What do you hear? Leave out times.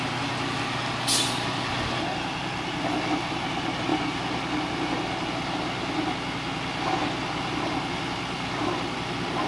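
Heavy-equipment diesel engine running steadily.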